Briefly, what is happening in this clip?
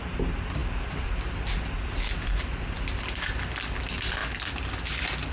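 Foil wrapper of a Panini Select football card pack being torn open and crinkled by hand.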